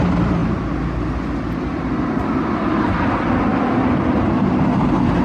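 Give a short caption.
Motor traffic.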